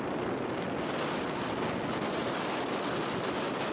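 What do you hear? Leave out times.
Sterndrive bowrider running at speed.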